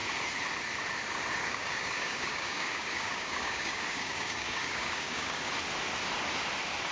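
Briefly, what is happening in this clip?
Tokaido Shinkansen bullet train passing close by at speed.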